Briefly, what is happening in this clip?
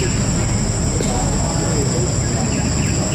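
Insects buzzing in a steady high-pitched drone.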